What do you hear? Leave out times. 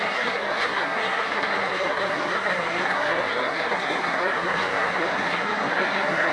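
Model passenger train running past on model railway track: a steady rolling noise with no distinct beat.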